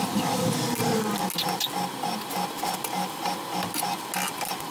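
Hands pressing double-sided tape down onto a paper napkin: soft paper rustling with several sharp clicks and taps, over a faint even pulse of about three beats a second.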